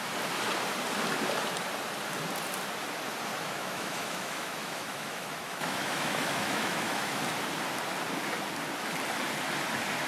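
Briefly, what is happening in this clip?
A steady rush of water, with a few sharp cracks as a charred bamboo cooking tube is pried and split open by hand.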